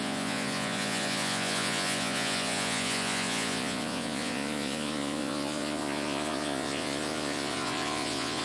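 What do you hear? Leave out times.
Swaraj 744 FE tractor's three-cylinder diesel engine revving hard under heavy load while dragging a harrow through sand.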